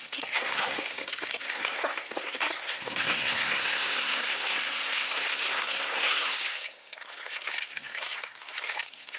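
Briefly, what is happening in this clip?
Hands squelching and sloshing raw chopped goat head meat with turmeric and water in a large metal basin, a rough wet churning.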